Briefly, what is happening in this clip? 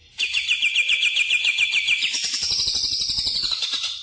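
Cucak ijo (greater green leafbird) singing.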